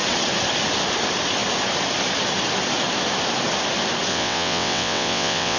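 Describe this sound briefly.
Steady rushing noise at an even level, like heavy rain or rushing water, with no separate knocks or clatters standing out.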